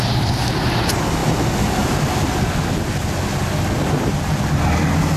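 Steady low rumble of a passenger ferry's engine under way, mixed with wind buffeting the microphone.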